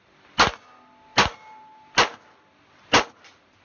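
Glock 17 9mm pistol fired four times at an even pace, a shot about every 0.8 seconds, with faint ringing from steel plate targets after the hits.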